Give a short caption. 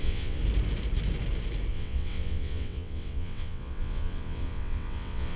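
Wind buffeting the microphone of a camera on a moving bicycle, with a steady low rumble of tyres on asphalt.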